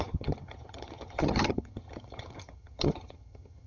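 Clear plastic parts bag being pulled open and crinkled by hand, a hard-to-open childproof packet, in a few sharp rustling bursts, the loudest about one and a half seconds in.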